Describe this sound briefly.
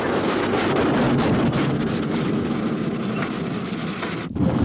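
Car driving on a dirt road.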